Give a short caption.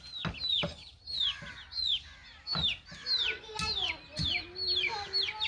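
A knife chopping through chicken feet on a board: several sharp chops at irregular intervals. Chickens cluck and chirp throughout with quick, falling calls.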